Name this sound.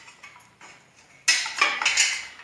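wire bender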